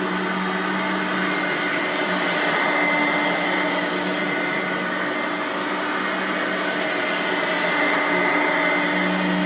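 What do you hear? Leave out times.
Simplicity Freedom Sand Machine F3700 upright vacuum running on carpet.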